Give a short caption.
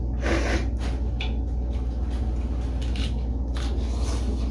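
Eating sounds from two people: chewing grilled beef and vegetables, with small chopstick and mouth clicks scattered through, over a steady low hum.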